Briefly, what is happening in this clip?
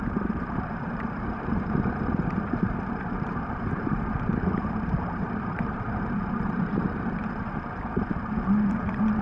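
Muffled underwater sound picked up through a waterproof camera held below the sea surface: a steady rumbling noise with occasional small clicks.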